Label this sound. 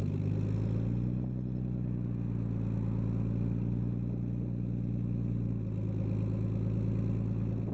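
car engine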